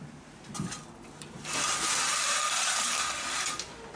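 Venetian blinds being pulled up by their cord: a couple of light clicks, then about two seconds of fast rattling as the slats stack up.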